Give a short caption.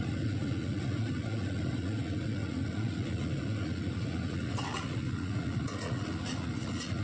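A small motor running steadily, a constant low hum with a rushing noise.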